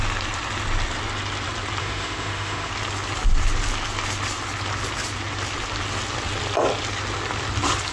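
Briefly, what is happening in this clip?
Pasta in beef keema sauce sizzling on low heat in a frying pan under a glass lid, a steady soft hiss. A few short knocks break through it now and then.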